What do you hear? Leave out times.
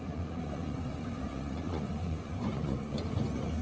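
Caterpillar 320C excavator's diesel engine running steadily while it digs.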